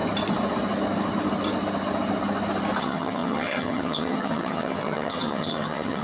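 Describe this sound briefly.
Hands squeezing soaked jujubes in water in a steel bowl, with a few sharp clicks against the bowl.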